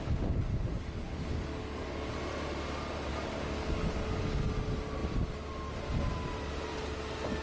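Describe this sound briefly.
Elgin Pelican street sweeper running with its hopper lifted and tipped, engine and hydraulics going steadily as the hopper dumps its sweepings into a rear-loading garbage truck.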